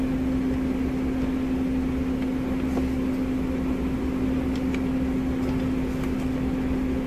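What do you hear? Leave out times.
Steady hum of a parked car's engine idling, heard from inside the cabin.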